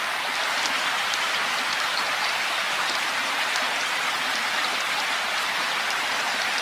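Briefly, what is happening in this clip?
Steady rain falling in woodland: an even hiss, with now and then a single drop ticking close by.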